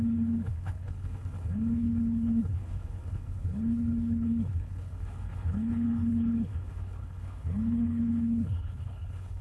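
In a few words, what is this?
beeping tone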